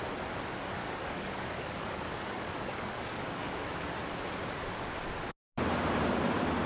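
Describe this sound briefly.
Fast river water rushing over rapids and a low weir: a steady, even hiss, broken by three brief dropouts where clips are joined.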